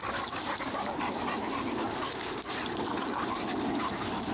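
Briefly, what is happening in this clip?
A boxer and a smaller dog play-wrestling, making near-continuous rough play-fighting vocal noises, with their paws scuffing on gravel.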